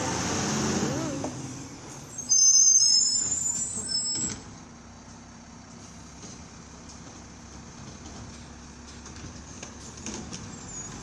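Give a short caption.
Garbage truck running close by, its engine steady under repeated clanks and knocks.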